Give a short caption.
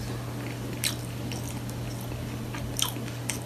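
A person chewing a mouthful of rice and mashed vegetable eaten by hand, with short wet mouth clicks and smacks scattered through.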